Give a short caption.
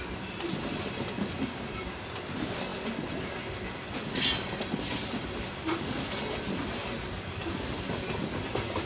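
Freight train led by two diesel locomotives, a GE AC4400CW and an EMD SD70MAC, approaching and passing close by.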